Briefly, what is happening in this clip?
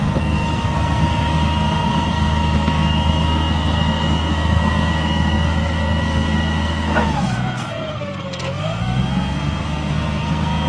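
Yale propane forklift running at high revs while driven, with a high whine that follows engine speed.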